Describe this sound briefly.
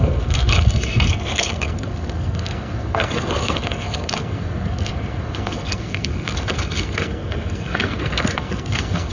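Dried, dead succulent leaves being stripped off the plants by hand: irregular crisp crackling and rustling with scattered sharp snaps, over a steady low hum.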